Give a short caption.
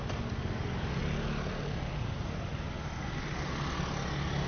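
City street traffic.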